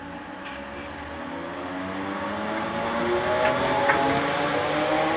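Merseyrail electric train pulling away from the platform: its traction motors whine, rising steadily in pitch and growing louder as it gathers speed. A couple of sharp clicks come about three and a half seconds in.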